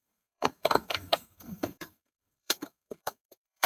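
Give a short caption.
Computer keyboard keystrokes while typing code: separate clicks in irregular small clusters.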